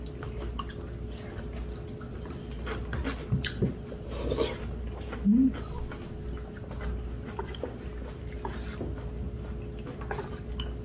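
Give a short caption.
People eating spicy braised chicken with glass noodles: quiet chewing with scattered clinks and scrapes of spoons, chopsticks and a ladle against bowls and a metal pan. A faint steady hum sits underneath.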